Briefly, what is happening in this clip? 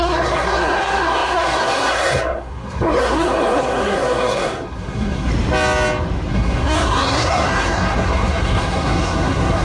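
CSX AC4400CW lead locomotive's horn sounding the grade-crossing signal, long, long, short, long.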